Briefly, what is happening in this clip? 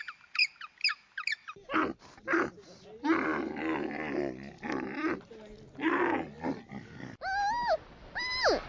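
An elephant trumpeting: a loud, long call that falls in pitch.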